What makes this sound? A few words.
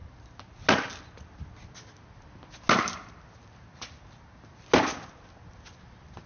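tool striking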